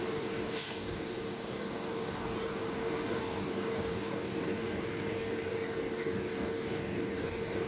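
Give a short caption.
Concrete mixer truck running hard while its drum spins to mix the load until it is homogeneous before discharge.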